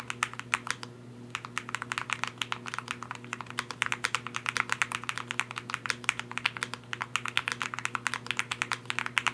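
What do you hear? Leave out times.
Fast, continuous typing on an Iqunix Magi65 aluminium low-profile mechanical keyboard: a dense stream of key clicks with a few brief pauses.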